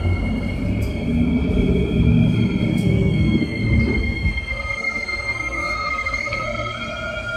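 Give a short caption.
Subway train wheels squealing on the rails: several long, steady high squealing tones over the train's low rumble.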